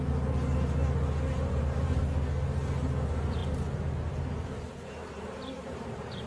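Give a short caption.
Honeybees buzzing at a hive entrance.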